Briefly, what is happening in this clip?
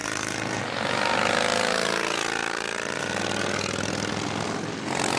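A steady stream of motorcycles riding past, mostly V-twin cruiser and touring bikes, their engines running loudly without a break. The pitch rises and falls over and over as bikes rev and pass close by.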